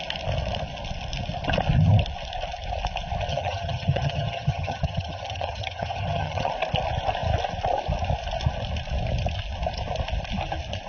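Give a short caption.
Muffled underwater water noise picked up by a camera in its housing as a diver swims down, a steady gurgling wash with low rumbling.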